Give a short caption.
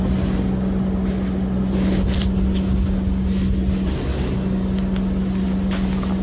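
A steady low hum of a running motor, with brief rustles and clicks as tent fabric and camping bags are handled.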